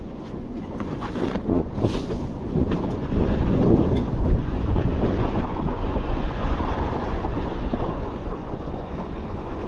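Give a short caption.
KTM EXC 300 TBI two-stroke dirt bike engine running steadily as the bike is ridden over a rough, stony trail, with occasional knocks from the bike bouncing over the ground. Wind buffets the microphone throughout.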